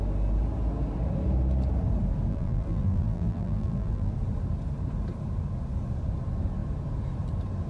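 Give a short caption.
Car interior road noise while driving in city traffic.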